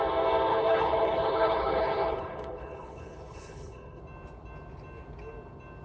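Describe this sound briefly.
Norfolk Southern freight locomotive's air horn sounding its chord for a grade crossing.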